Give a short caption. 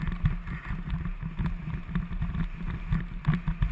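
Mountain bike rattling and thumping over a stone-flagged path: a continuous rumble broken by many irregular knocks as the wheels hit the flags, heard through a helmet-mounted action camera.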